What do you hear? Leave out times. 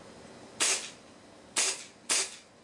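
WE 1911 KB Custom gas blowback airsoft pistol, powered by green gas, firing about fifteen single shots, each a sharp crack as the slide cycles.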